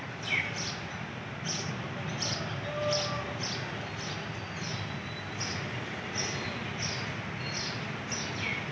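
A bird calling over and over in short, high, falling chirps, about two a second, over a steady low background hum.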